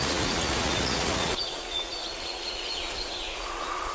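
Open-air background noise: a steady, even hiss that drops off abruptly about one and a half seconds in, leaving a quieter background with faint high chirps.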